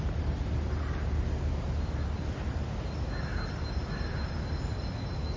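A crow cawing twice in the distance, about three and three and a half seconds in, over a steady low rumble. A thin high whistle holds from about halfway.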